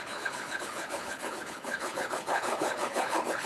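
Coloured pencil shading on paper: faint, rapid back-and-forth strokes of the lead rubbing across the sheet, growing a little louder and denser about halfway through.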